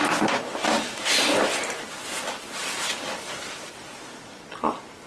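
Fabric rustling and a couple of sharp knocks as a school backpack is swung onto the shoulders and its straps settled, most of it in the first two seconds.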